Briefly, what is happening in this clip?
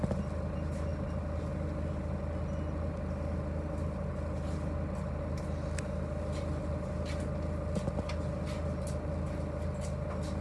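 City bus driving, heard from inside the passenger cabin.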